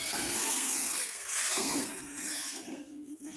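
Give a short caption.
Dirt bike riding past on a motocross track.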